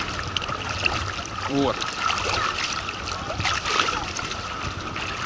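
Small sea waves lapping and splashing close to the microphone, with an irregular trickling and sloshing of shallow water.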